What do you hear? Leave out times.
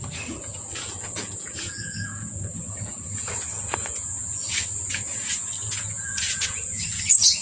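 A steady, high-pitched insect drone.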